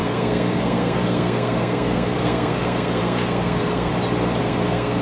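Aquarium pump running: a steady low electrical hum with a hiss over it.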